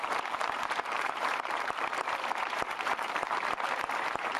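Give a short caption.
Crowd applauding outdoors: many hands clapping in a dense, steady patter.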